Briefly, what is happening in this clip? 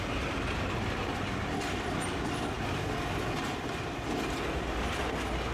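VL10-series electric locomotives coupled together rolling past, a dense rumble with the wheels clattering over rail joints and points.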